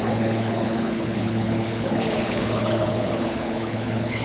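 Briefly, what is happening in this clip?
Badminton hall ambience.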